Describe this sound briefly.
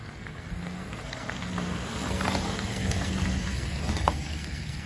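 A Toyota Corolla towing a small teardrop caravan drives past on a gravel dirt track.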